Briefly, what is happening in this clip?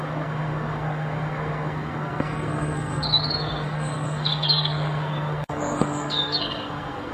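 European robin singing short phrases of thin, high notes.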